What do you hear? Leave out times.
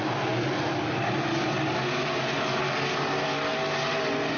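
A pack of IMCA modified dirt-track race cars running hard, their V8 engines overlapping and rising and falling in pitch as they go through the turns. Loud and continuous.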